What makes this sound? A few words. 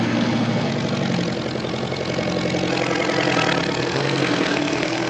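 engine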